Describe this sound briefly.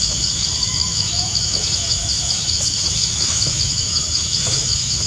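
Steady chorus of forest insects, a fast-pulsing high buzz, over a low rumble.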